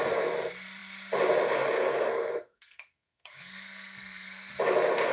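Walking mechanism of a 1997 Toy Biz remote-control Pachycephalosaurus toy: its electric gear motor runs as the legs step, loud stretches alternating with a quieter steady hum. It stops for nearly a second about two and a half seconds in, starts again, and cuts off near the end.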